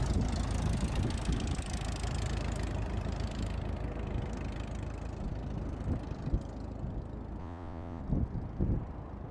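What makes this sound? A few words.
engine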